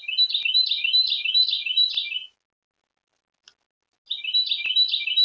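A songbird chirping in two rapid bursts of quick, repeated high notes, each burst about two seconds long, with a pause between them.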